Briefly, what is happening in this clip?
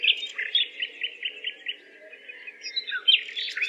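Homemade mini DC-motor water pump spraying a thin jet of water onto a toy tractor.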